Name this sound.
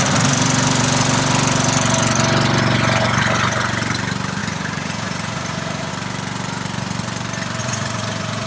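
small engine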